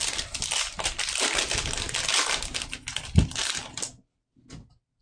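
Foil Magic: The Gathering booster pack wrapper crinkling as it is torn open and the cards are drawn out. The crinkling stops about four seconds in, leaving only a few faint clicks.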